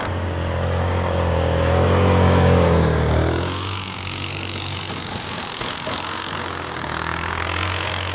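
ATV engine running under throttle, its pitch wavering up and down, cutting back suddenly about three seconds in. After that a quieter engine hum and a steady hiss continue.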